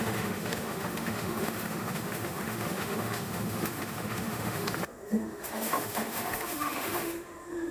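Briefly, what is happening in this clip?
Pot of water at a rolling boil with a steady hiss, as wooden chopsticks stir and turn blanching choy sum greens.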